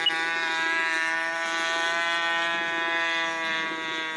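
Glow-fuel engine of a radio-control model airplane running at a steady pitch in flight at reduced throttle, holding on without flaming out. It fades slightly near the end. A short sharp click sounds about a third of a second in.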